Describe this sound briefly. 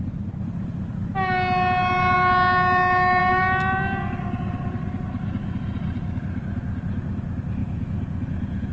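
TE33AC diesel locomotive's horn.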